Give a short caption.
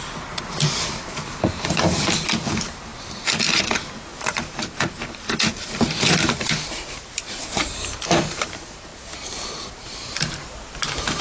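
Irregular clicks, knocks and light metallic rattling as a chainsaw attachment for an angle grinder (bar, saw chain and plastic housing) is handled and fitted onto the grinder, with several louder knocks scattered through.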